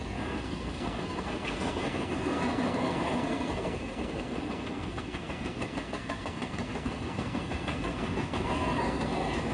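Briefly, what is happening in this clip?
Norfolk Southern coal hopper cars rolling past, their steel wheels clattering over the rails in a dense run of clicks over a steady rumble that swells and eases a few times.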